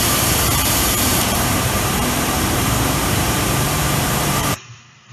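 Media filter backflush: water rushing through the filter tank's piping over a steady machinery hum. It cuts off abruptly about four and a half seconds in, and a brief click follows near the end.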